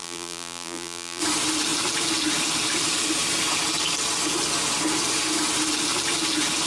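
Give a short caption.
Bathroom sink faucet running steadily, water pouring into the basin.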